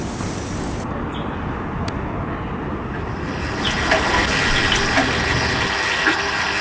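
City street ambience: a steady hum of traffic noise, with a few short, faint chirps in the second half.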